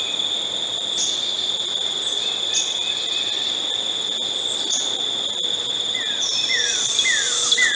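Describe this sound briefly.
A steady, high-pitched insect trill, typical of crickets, runs throughout. Over it come brief bird calls.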